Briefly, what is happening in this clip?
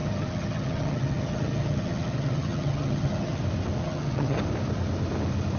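Motorboat engine running steadily at cruising speed, a constant low drone over the rush of churning water from the wake.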